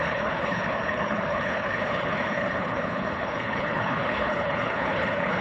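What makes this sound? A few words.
gas turbine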